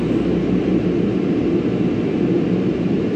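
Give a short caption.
Automatic car wash tunnel machinery running, heard from inside a car's cabin: a steady loud rumbling noise.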